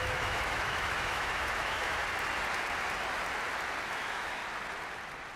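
Large arena audience applauding, the dense clapping dying away over the last couple of seconds.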